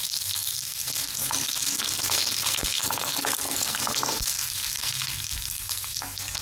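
Tadka of mustard seeds, cumin seeds and curry leaves sizzling and crackling in hot oil in a kadhai while a wooden spatula stirs them. A few sharper pops stand out from the crackle.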